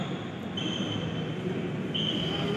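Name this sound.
futsal play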